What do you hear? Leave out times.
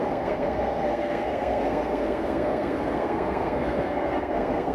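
Train running on its rails.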